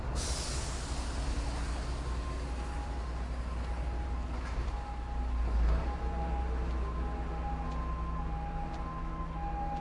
walking along popular promenade in Poznan during early hours. only a handful of people walk by, garbage man do their job, almost all shops are closed, pretty quiet and not much activity (roland r-07)
województwo wielkopolskie, Polska, 6 October 2020